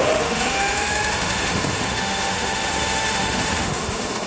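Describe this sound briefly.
Briggs and Stratton lawnmower engine being cranked over.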